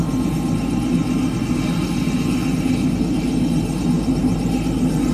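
Steady low rumble of vehicle engines, even throughout with no sudden sounds.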